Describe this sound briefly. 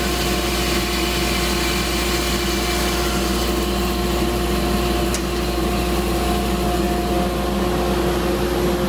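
Grizzly bandsaw running, its blade cutting through a wooden shotgun stock to take off the butt end along a marked line.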